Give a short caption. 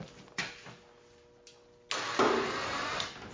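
Irregular metal clanks, rattles and scraping from winch cable and chain rigging being handled on a concrete floor, with a faint steady hum underneath.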